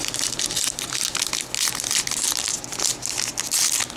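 Paper-foil wrapper of a baseball trading card pack crinkling as it is ripped open by hand, a dense run of quick, irregular crackles.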